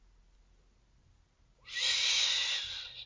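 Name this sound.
breath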